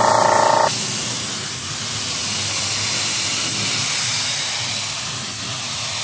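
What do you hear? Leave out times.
Compressed-air paint spray gun spraying with a steady hiss and a whistling tone.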